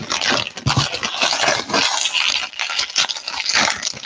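Baseball card pack wrappers being torn and crumpled by hand: a run of irregular crinkling and crackling, loudest near the end.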